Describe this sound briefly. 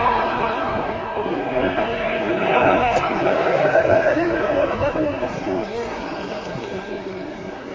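Echoing sports-hall ambience during a stoppage in a handball match: players' and spectators' voices, with a handball bouncing on the court floor.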